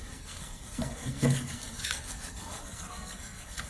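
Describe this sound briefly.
Hands rubbing a baby monkey's wet fur and stirring the water in a sink.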